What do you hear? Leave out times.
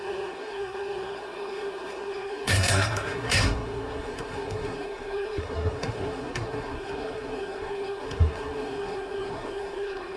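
Steady hum throughout, with metal plates knocked and clanked on a metal bench a few times.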